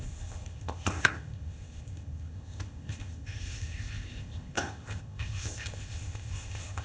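Birkenstock Madrid Big Buckle slide sandals tapping and scuffing on a tile floor a few times at an irregular pace, over a steady low hum.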